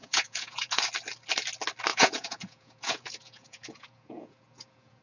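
Foil wrapper of a 2015 Topps Chrome Jumbo baseball card pack crinkling and tearing as it is ripped open by hand. A dense, rapid crackle lasts about four seconds and then thins to a few faint crinkles.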